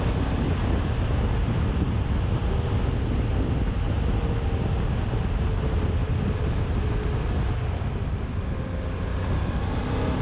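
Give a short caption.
KTM 1290 Super Adventure's V-twin engine running steadily while riding a gravel road, mixed with a constant haze of wind and tyre noise on the helmet-mounted microphone.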